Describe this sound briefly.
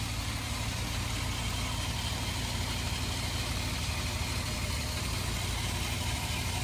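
1970 Mercedes-Benz 280SL's 2.8-litre straight-six with mechanical fuel injection idling steadily while warming up after a cold start, heard up close over the open engine bay.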